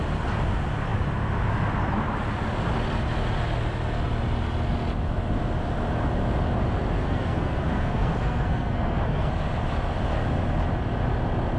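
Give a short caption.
Steady, unbroken noise of a moving road vehicle: engine running with a heavy low road rumble.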